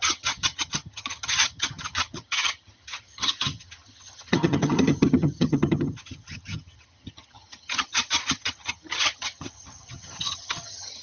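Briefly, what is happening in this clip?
Trowel scraping and knocking as tile adhesive is scooped from a plastic tub and spread on ceramic tiles: a run of quick clicks and scrapes.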